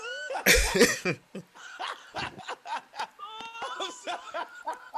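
Several people laughing hard. There is a loud outburst about a second in and high-pitched laughter a little before the four-second mark.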